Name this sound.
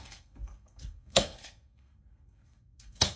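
stapler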